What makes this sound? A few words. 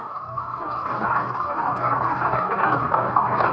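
audience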